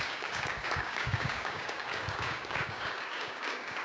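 An audience applauding: steady clapping of many hands.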